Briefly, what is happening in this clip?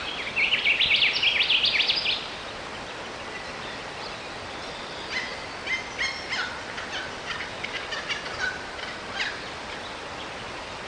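Cicadabird calling.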